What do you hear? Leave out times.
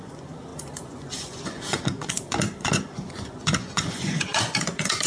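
Plastic spoon stirring slime in a ceramic bowl, knocking and scraping against the bowl in a scattered run of clicks.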